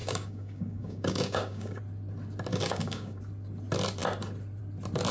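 Chef's knife chopping celery stalks on a wooden chopping board: short runs of cuts about every second and a quarter, each cut ending in a tap of the blade on the board. A steady low hum runs underneath.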